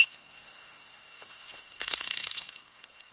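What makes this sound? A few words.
spray can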